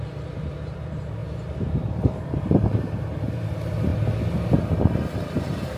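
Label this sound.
wind noise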